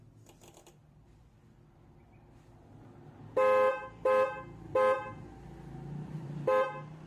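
A pair of aftermarket snail-type motorcycle horns, switched from a push button, honked four times: three short blasts in quick succession, then a shorter one near the end. The horns sound loud and not bassy.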